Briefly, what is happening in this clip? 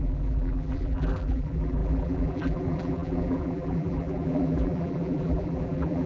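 Airbus A321 cabin noise at a front window seat: a loud, steady rumble of the jet engines and rolling gear as the airliner moves along the ground after landing.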